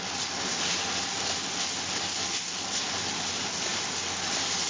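Sliced eggplant and green chilies sizzling steadily in a hot wok as they are stir-fried with a spatula.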